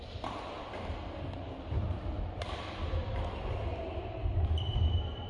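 Badminton rackets hitting a shuttlecock in a rally: two sharp hits about two and a half seconds apart, ringing in a large hall. A low rumble runs under the second half, and a thin high steady squeak comes in near the end.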